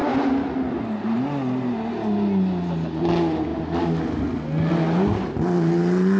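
Porsche 911 rally car's flat-six engine taking a tight hairpin. The pitch falls as it brakes in, with a short blip about a second in, then stays low through the turn and rises steadily near the end as the car accelerates out.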